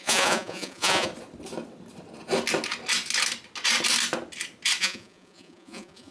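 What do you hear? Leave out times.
Metal clicks, clanks and scraping as the metal clamp brackets of a Parkside PSST A1 jigsaw table are fitted against a cordless jigsaw's shoe on the table's sheet-metal plate.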